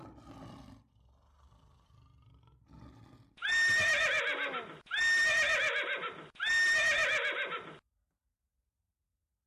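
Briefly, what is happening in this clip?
A run of different animal calls in turn: high, thin peeps and quick repeated honks from a Canada goose family with goslings.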